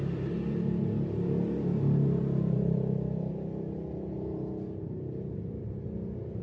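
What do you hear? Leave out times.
A motor vehicle engine running.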